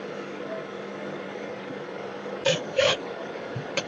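A faint steady hum in a quiet room, then two short rustles about three seconds in as fabric pieces are handled.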